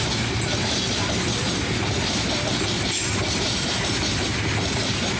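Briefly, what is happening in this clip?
Loaded coal hopper wagons of a long freight train rolling past, their steel wheels clattering over the rail joints in a steady clickety-clack.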